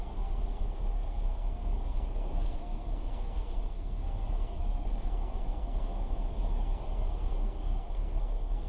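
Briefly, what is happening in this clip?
Volvo B9TL double-decker bus under way, its six-cylinder Volvo D9B diesel engine and road noise making a steady low rumble.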